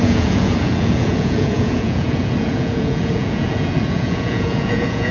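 Double-stack intermodal freight cars rolling past on a curve: a steady, loud rumble of steel wheels on rail, with a faint steady squeal riding over it.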